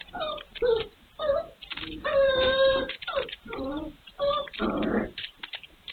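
Five-week-old Magyar Vizsla puppies whining: a run of short, high, wavering whines, with one longer drawn-out whine about two and a half seconds in.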